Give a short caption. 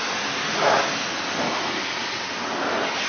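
Pressure-washer jet spraying water against a car's bodywork and wheel: a steady, loud hiss that shifts a little as the jet moves over different surfaces.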